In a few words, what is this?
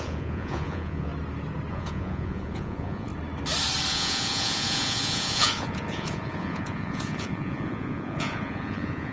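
electric screwdriver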